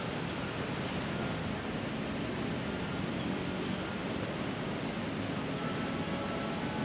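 Steady, even rush of city traffic with no single event standing out.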